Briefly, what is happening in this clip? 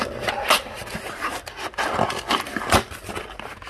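Cardboard box being torn and prised open by hand: rustling, scraping and ripping of cardboard, broken by several sharp clicks and knocks.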